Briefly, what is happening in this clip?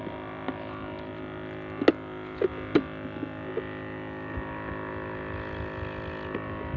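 Steady machine hum of many even tones, with a few sharp clicks and knocks as a plastic bait bucket is handled.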